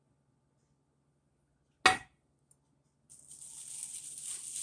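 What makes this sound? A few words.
bowl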